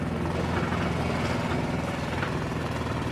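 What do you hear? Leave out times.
A motor vehicle's engine running steadily at an even speed.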